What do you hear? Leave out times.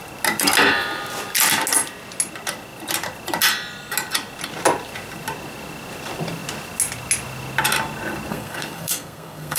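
Metal clinks, taps and rattles of locking pliers against the steel springs, shoes and backing plate of a Ford 2N drum brake being fitted. About a dozen sharp knocks come scattered through, some ringing briefly.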